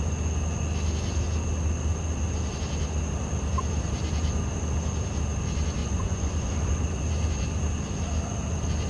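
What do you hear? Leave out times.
Night chorus of insects and frogs.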